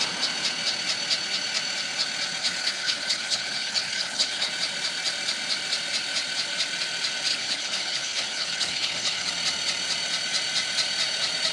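Electric motor of a Zip Dee Relax 12-volt power awning running steadily as it raises the tilted awning arm back up, with a rapid regular ticking over its whir. A lower hum joins about eight and a half seconds in.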